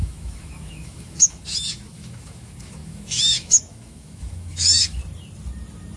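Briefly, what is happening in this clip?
Olive-backed sunbirds in an aviary calling.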